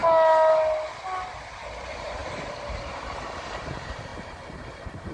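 A ScotRail diesel multiple unit sounds its horn as it passes: a long note that sinks slightly in pitch, then a short higher note. After the horn, the train's engine and wheel rumble fade as it moves away.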